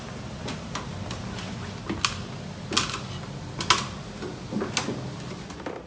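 Shoes stepping up the rungs of a wooden ladder: a series of sharp, irregular knocks and clicks, roughly one a second, over a steady low hum.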